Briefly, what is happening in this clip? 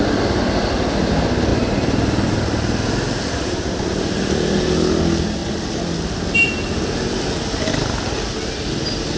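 Motorcycle engines passing close by on a city street, their pitch rising and falling over a constant low traffic hum.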